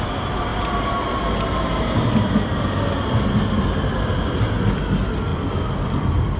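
A rail vehicle running past, with several high tones slowly falling in pitch over a steady rumble, and light clicks.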